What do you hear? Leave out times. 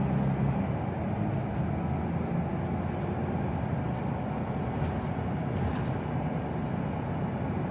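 Scania Wright Solar single-deck bus heard from a seat in its cabin, driving along with its engine running under road and tyre noise.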